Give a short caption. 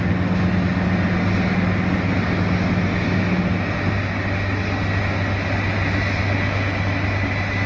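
A British Rail Class 60 diesel freight locomotive hauling loaded stone wagons passes slowly, with a steady engine hum and the running noise of the train.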